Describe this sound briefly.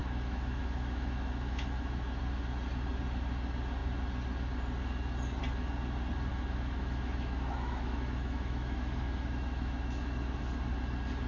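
Cummins ISC 300 six-cylinder diesel engine of a Peterbilt 335 truck idling steadily.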